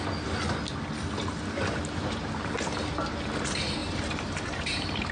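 Wooden spoon stirring thick red stew in a metal pot: wet sloshing and squelching, with a few light clicks of the spoon against the pot.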